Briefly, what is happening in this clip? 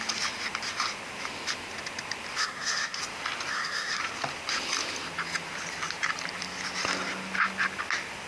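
Small plastic clicks and light handling of a folding mini camera drone as its arms are swung out.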